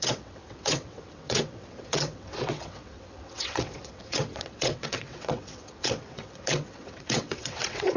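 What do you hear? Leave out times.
Dense crackling clicks as fingers press a sheet of small pastel-coloured balls.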